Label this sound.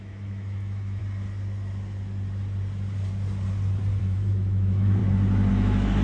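motor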